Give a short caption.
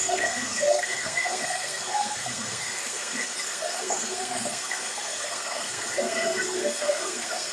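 Electric soap extruder running: a steady motor whine over a continuous rushing noise.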